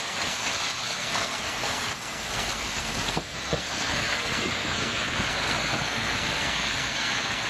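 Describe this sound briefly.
Heavy rain falling steadily, with vehicles driving through the flooded intersection and their tyres hissing on the wet road.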